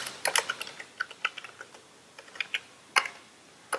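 Computer keyboard being typed on, faint: a quick run of keystrokes over the first two seconds, then a few scattered key taps, the loudest a little after three seconds in.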